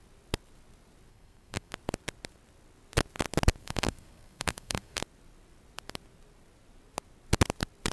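Hiss and static from an analog FPV video receiver's recording, broken by loud crackling pops that come in clusters, densest about three and a half seconds in and again near the end, over a faint wavering hum.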